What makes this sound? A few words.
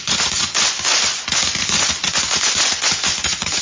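fireworks barrage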